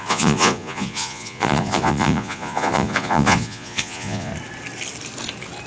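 Irregular metallic clicks and knocks as a bent-wire hook is worked into the small hole by the rear tailgate lock of a Toyota van, tapping against the door panel. The clicking comes in quick runs for about four seconds, then dies away.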